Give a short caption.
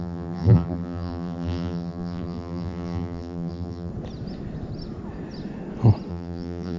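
Small birds chirping continuously, a rapid series of short falling chirps.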